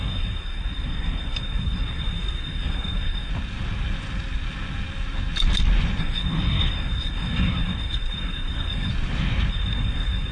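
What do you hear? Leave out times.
Wind rushing and buffeting over the microphone of a camera on a moving bicycle, with two sharp knocks.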